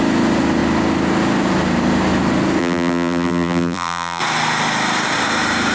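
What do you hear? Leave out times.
SEPTA subway train running through an underground station.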